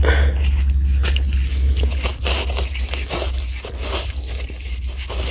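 Gritty crunching and scraping of ash and soil as a gloved hand works a buried jar loose and pulls it out, in irregular bursts, over a steady low rumble that fades after a couple of seconds.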